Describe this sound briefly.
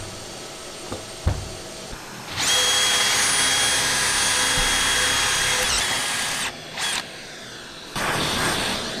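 Cordless drill boring a hole through a fiberglass-laminated bowsprit.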